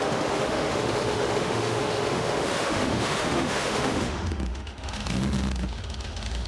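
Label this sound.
boat engine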